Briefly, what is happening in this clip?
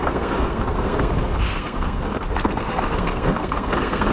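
Mountain bike descending a dirt trail at speed: wind buffeting the microphone and a steady rumble of tyres on the ground, with frequent clicks and knocks as the bike rattles over bumps.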